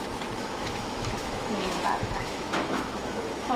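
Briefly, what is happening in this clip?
Paper banknotes rustling and flicking as they are counted by hand, a series of short crisp clicks over a steady loud background noise.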